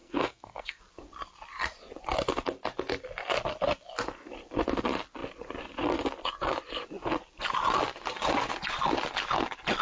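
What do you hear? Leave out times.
Close-miked crunching of hard matcha ice being bitten and chewed: a dense, irregular run of sharp cracks as the ice is broken between the teeth.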